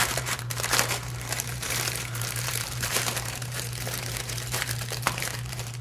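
Sealed packaging crinkling and crackling as it is handled and opened to take out a plastic case, dying down about five and a half seconds in.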